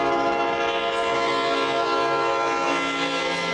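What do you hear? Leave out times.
Nathan K5LA five-chime air horns on Tri-Rail Bombardier Bi-Level cab cars 501 and 507, sounding a string of long blasts with brief breaks between them.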